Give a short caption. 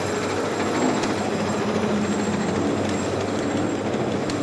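GMC Tenderit meat tenderising machine running, with a steady mechanical rumble and clatter from its conveyor belt and rollers as cuts of meat pass through.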